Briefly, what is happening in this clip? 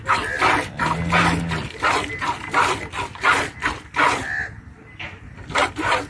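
Cow being hand-milked into a steel bucket.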